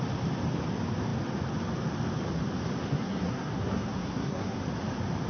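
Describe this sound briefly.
Steady rushing of stream water over rocks at a rapid.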